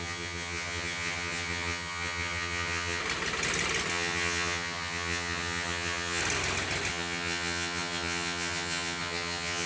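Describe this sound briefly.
Powertrac 439 tractor's diesel engine running with a dense, steady clatter, pulling a loaded sand trailer.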